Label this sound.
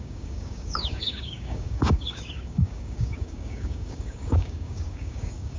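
clicks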